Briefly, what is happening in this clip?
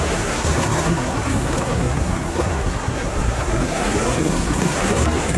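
Wind buffeting the microphone over water rushing and splashing along the side of a moving canoe.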